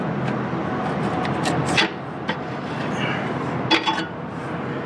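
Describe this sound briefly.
Hands working a fuel pickup-tube fitting and its blue vent tube on top of a truck's aluminium diesel tank.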